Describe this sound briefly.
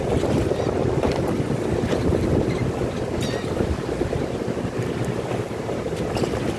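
Steady low rumbling wind noise on the microphone, with a few faint scattered clicks.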